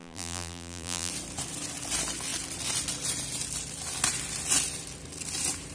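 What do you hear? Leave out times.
Plastic bags and a cardboard box rustling and crinkling as hands rummage through a box of parts.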